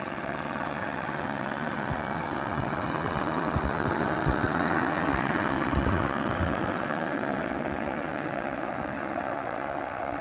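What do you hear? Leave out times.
A 7.5-inch gauge ride-on miniature train running by.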